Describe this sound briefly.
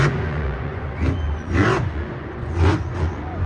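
Grave Digger monster truck's supercharged V8 revving hard and dropping back again and again as it jumps, lands and wheelies.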